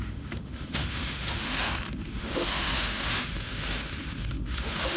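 A large knife scraping and cutting into a whole watermelon's rind, with the plastic bag under the melon crinkling: a rough, scratchy rustle that comes and goes.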